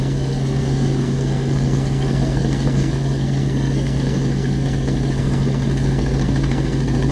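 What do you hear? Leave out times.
Steady engine and rotor drone from a helicopter filming from overhead, with a strong low hum that holds level throughout.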